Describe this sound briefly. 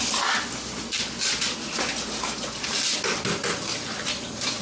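A bucket of cement slurry being handled and emptied onto a concrete floor: the metal bucket clinks and knocks.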